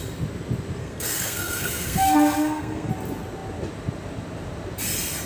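Passenger train running along the line, heard from the first coach behind the locomotive: a steady rumble with regular wheel clacks and bursts of rushing noise. A short horn blast sounds about two seconds in and is the loudest moment.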